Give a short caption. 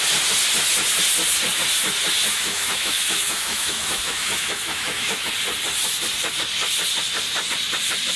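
Steam locomotive 35028 Clan Line, a three-cylinder rebuilt Merchant Navy class Pacific, passes close while working a train, its open cylinder drain cocks hissing over a rhythmic exhaust beat.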